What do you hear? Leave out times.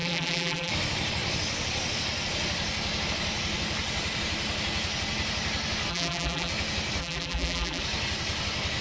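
Band sawmill running steadily, its blade cutting through a log as the carriage feeds it past.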